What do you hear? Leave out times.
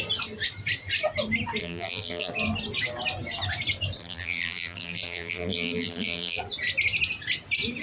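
A brood of grey francolin chicks peeping constantly, many thin, high chirps overlapping one another.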